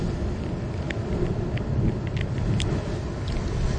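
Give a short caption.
Wind buffeting the microphone over the wash of the sea against the rocks, a steady rumbling noise, with a few faint clicks scattered through it.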